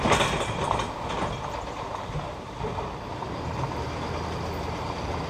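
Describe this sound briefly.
Equipment trailer loaded with a skid steer being towed, with continuous road rumble and a steady clatter of rattling metal.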